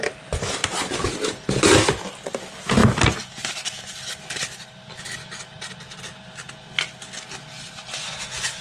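A strip of cardboard scraping and rustling in short irregular strokes against the floor around freshly set resin anchor studs, scraping away the excess resin. The loudest scrapes come about one and a half and three seconds in, over a faint steady hum.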